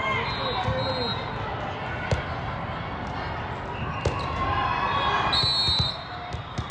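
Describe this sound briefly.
Busy volleyball hall: many voices talking, with sharp knocks of volleyballs being hit and bounced on the courts.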